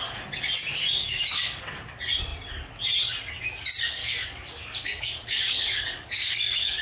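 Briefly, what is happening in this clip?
Lovebirds chattering: a continuous stream of rapid, high-pitched chirps and squawks with only brief pauses.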